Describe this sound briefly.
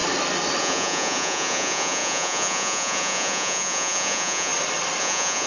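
Homemade turbocharger-based gas turbine running on diesel.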